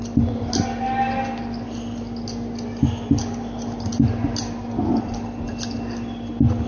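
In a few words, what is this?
knitting needles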